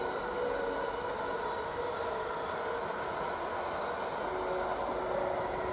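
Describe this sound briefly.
Container freight train wagons rolling past, a steady noise of wheels on rail with a few faint held tones over it.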